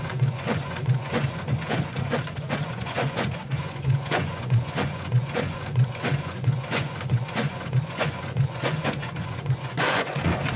Sound effects > Objects / House appliances
Recording of my printer printing. It could be in an office. It could be at a school. It could be a high-tech sci-fi machine. Up to you! Have fun! Recorded on Zoom H6 and Rode Audio Technica Shotgun Mic.